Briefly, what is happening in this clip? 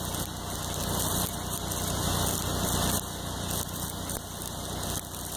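Stick (arc) welding on a steel beam: the arc crackling and sizzling steadily as a bead is laid.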